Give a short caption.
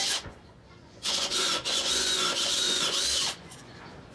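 Cordless drill running in a wooden frame: a couple of short trigger taps.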